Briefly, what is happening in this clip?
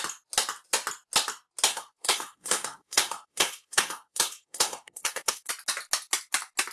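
Handheld staple gun firing staples through an upholstery covering into a wooden frame.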